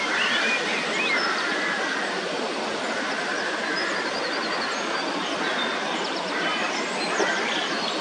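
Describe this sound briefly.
Steady outdoor background hiss with small birds chirping faintly now and then.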